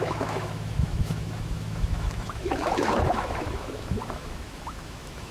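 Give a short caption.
Canoe paddle working through shallow water, with two spells of splashing and gurgling.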